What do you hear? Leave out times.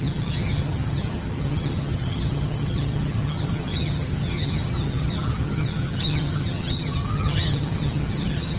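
Common mynas calling in a chattering chorus of harsh, squabbling calls.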